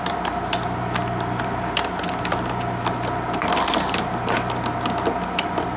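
Computer keyboard keys being typed on in slow, irregular clicks, a couple of presses louder than the rest.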